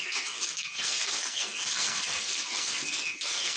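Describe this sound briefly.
Many young chicks peeping over the rustle of sawdust and a sack being shifted.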